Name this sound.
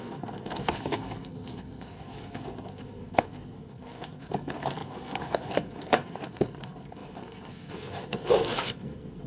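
plastic bag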